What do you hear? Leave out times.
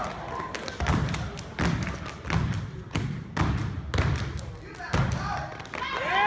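Step team stomping boots on a wooden stage and clapping: a run of sharp, uneven stomps and claps.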